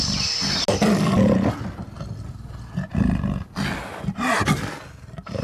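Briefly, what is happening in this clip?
A leopard growling and roaring in rough, low strokes.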